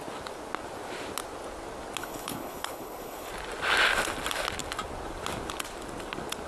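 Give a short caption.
Twig fire crackling inside a small wood-burning camp stove: sharp, irregular pops and snaps over a quiet background.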